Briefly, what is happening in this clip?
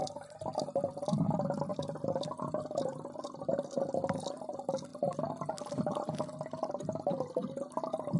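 Water heard through a phone's microphone submerged in a fish tank.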